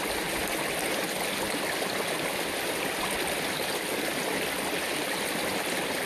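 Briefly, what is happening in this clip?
Steady rushing of water flowing in a stream, even and unbroken throughout.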